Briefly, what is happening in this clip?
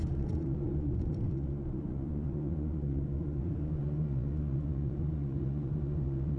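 A car driving at moderate speed, heard from inside the cabin: a steady low rumble of engine and tyres on the road, with tyre and wind noise swelling and fading.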